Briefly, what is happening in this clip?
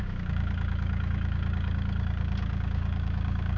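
Tractor engine running steadily, its speed shifting a few times, with a few sharp metal knocks.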